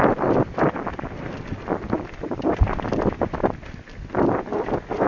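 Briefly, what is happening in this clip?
Mountain bike riding fast down a rough dirt singletrack: tyres rolling over dirt, roots and stones with a dense, irregular clatter of knocks and rattles from the bike, and wind noise on the microphone.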